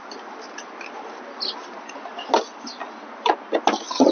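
Hard plastic battery cover being handled and fitted over a car battery: a few sharp clicks and knocks, one about two and a half seconds in and a quick cluster near the end.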